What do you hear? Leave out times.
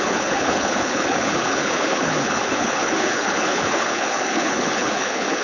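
Steady rush of running water, even throughout.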